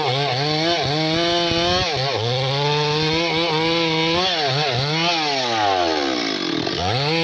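Stihl MS 381 two-stroke chainsaw at full throttle cutting through a thick trembesi (rain tree) log. The engine pitch sags and recovers again and again as the chain bites into the wood, with long downward slides under heavy load in the second half.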